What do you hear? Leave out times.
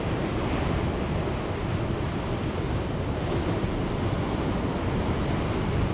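Ocean surf washing steadily onto a beach.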